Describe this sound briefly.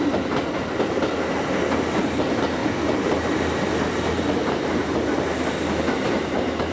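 Seibu 10000 series Red Arrow limited express train passing close by: wheels clicking over rail joints and points.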